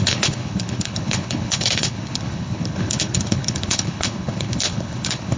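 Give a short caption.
Campfire of split firewood crackling.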